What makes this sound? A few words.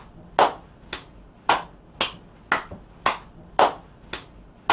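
clapping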